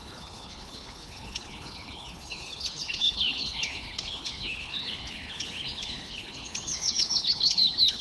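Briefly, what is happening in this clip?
Songbirds chirping and singing throughout.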